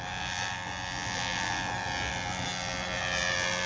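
Engine of a radio-controlled model Cessna 182 in flight: a high, steady whine that grows louder as the plane approaches, its pitch rising near the end.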